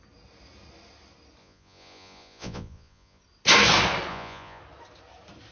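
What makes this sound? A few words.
gunshot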